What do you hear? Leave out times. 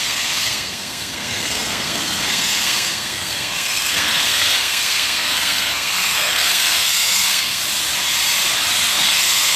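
Steam hissing from BR Standard Class 4 tank locomotive 80104 as it moves slowly forward with its cylinder drain cocks open.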